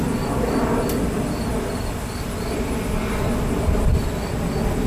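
An insect chirping steadily outdoors, short high chirps about two to three a second, over a low rumble that swells about four seconds in.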